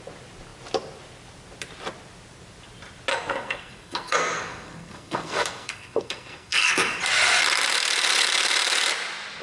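Metal clicks and knocks of parts being handled at the crank end, then a cordless power driver runs for about two and a half seconds, starting and stopping sharply, running in the bolt and washer that hold the heated drive gear on the crankshaft.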